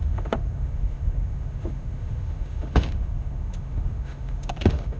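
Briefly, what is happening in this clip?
Steady low rumble of wind and choppy water around a fishing kayak, with a few sharp knocks of gear against the hull.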